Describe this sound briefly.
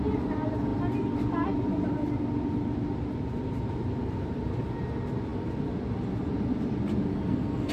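Steady mechanical hum inside a railway passenger coach standing at the platform, with a faint steady whine running through it and distant voices talking.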